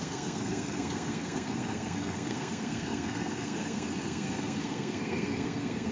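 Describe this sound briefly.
ЭТ2М electric multiple unit train running along the station track, a steady rumble of wheels and motors.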